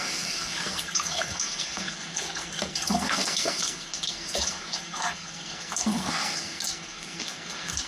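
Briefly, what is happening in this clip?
Water pouring in a thin stream from a plastic bottle into a plastic measuring jug: a steady trickling splash as the jug fills.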